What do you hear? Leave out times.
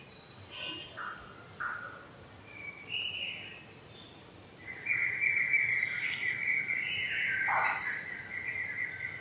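Outdoor woodland birdsong.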